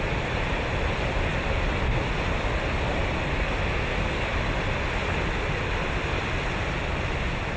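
Heavy ocean surf breaking on a shore: a steady, loud rushing noise, heaviest in the low end.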